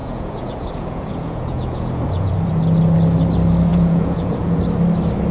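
Outdoor riverside ambience: short high bird chirps repeat throughout over a low steady hum that grows stronger about halfway through.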